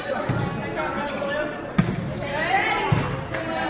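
Voices calling out in an echoing gymnasium during a volleyball match, with a few sharp thumps of the volleyball being hit, the sharpest about one and a half seconds in and another about a second later.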